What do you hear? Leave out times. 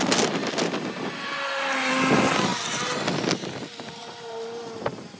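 String trimmer motor running, its pitch rising and falling as the throttle is worked, with sharp hits now and then from the cutting line striking the grass.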